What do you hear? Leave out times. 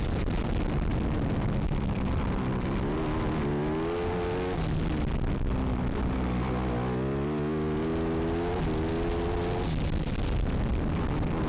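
A 250 cc four-stroke kart engine, recorded on board, running hard and loud. Its pitch climbs under acceleration and drops off for the corners, several times over.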